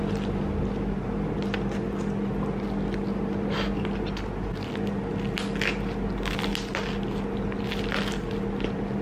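Biting and chewing a slice of thin-crust homemade pizza, with sharp crunches every second or two over a steady low hum.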